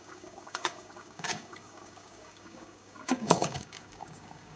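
Plastic lid of a liquid-nitrogen cryochamber tank handled and set onto the tank: a few light clicks, then a louder cluster of knocks about three and a half seconds in as it seats.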